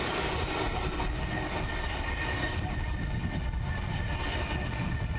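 V-set double-deck interurban electric train passing close by: a loud, steady rumble of wheels on rail, with a steady high whine riding over it.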